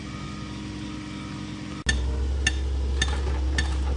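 A steady low hum, then about two seconds in a louder deep, steady rumble of an excavator's diesel engine running at a construction site, with sharp clicks or clinks roughly every half second over it.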